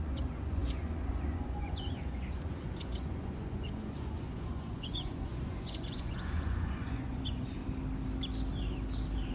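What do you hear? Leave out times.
Small songbirds chirping.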